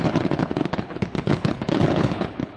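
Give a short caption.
Barrage of aerial firework shells bursting in rapid succession, the bangs overlapping almost without pause.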